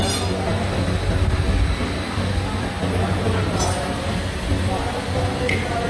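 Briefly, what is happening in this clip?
Moulding work in a sand-casting foundry: occasional light metallic clinks and taps as a metal tool and an iron moulding flask are handled, over a steady machine hum and voices.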